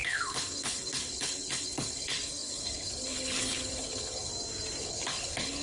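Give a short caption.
A small knife chopping into a wooden branch.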